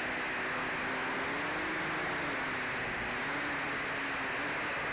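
Four DT750 brushless motors spinning 11x4.7 propellers on an H-frame quadcopter in flight, heard from a camera mounted on the craft: a loud, steady buzz with a hum whose pitch wavers up and down as the throttle shifts, rising briefly about one and a half seconds in.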